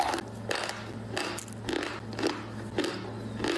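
Close-up crunching of a dry block of edible chalk being bitten and chewed, a crisp crunch about every half second, over a steady low hum.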